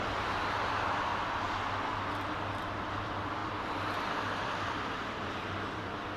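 Boeing 747-400's four jet engines running as the airliner moves away down the runway: a steady rushing jet noise with a low hum under it, slowly fading.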